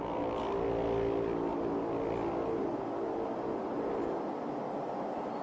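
Aircraft passing overhead: a loud drone with a steady hum in it that swells to its peak a second or two in, then slowly fades.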